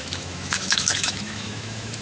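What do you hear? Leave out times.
Hands pulling the guts and flesh out of a gutted snakehead fish on a wooden chopping board: irregular wet crackles and sharp clicks.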